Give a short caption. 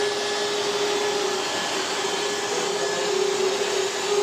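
PVC profile extrusion line running: a steady mechanical whir and airy hiss with a constant mid-pitched hum held underneath.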